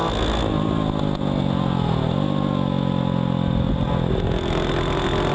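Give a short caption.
Two-stroke racing motorcycle engine at race speed, heard onboard, its pitch climbing and falling as it runs up through the gears, slows for corners and drives out again, with wind rushing over the microphone.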